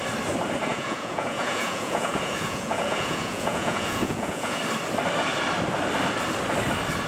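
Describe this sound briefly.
BLS Re 485 electric locomotive passing close, hauling a long intermodal freight train whose pocket wagons clatter rapidly over the rail joints with a steady high squeal above the rumble.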